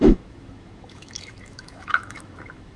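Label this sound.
pouring water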